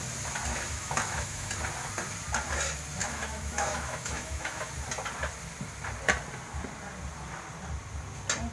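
Ground meat sizzling in a frying pan on a gas stove while a metal spatula stirs it, scraping and tapping against the pan. The taps come irregularly, the sharpest about two-thirds of the way through and again a couple of seconds later.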